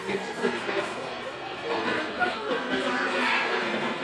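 Background chatter of many voices talking at once in a large gym.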